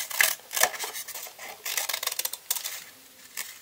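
Scissors snipping through a book-paper flower shape, cutting off petals: several short, faint snips spaced unevenly.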